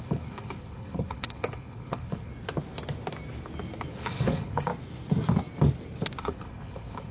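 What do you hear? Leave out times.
Screwdriver turning out self-tapping screws from the plastic gearbox housing of a Makita HR2450 rotary hammer: small scrapes and clicks.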